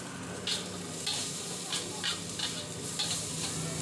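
A metal spatula scraping and knocking against a steel wok about twice a second, starting about half a second in, over the sizzle of food frying in the wok.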